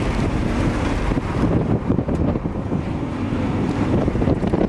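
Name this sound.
car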